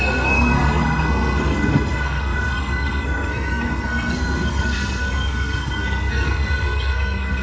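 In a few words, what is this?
crossing bell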